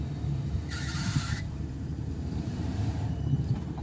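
Full-size Ford Bronco's engine running steadily at low revs as the truck crawls over a pile of logs. About a second in there is a short, high hiss.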